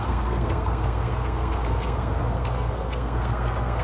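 Chewing, with small crackles and clicks as a crusty fried chicken wing is pulled apart by hand over a plastic tray, over a steady low hum.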